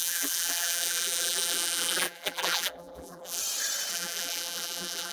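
Ice auger boring through lake ice: a steady scraping, grinding hiss. It breaks off briefly about two seconds in, then resumes a little more quietly.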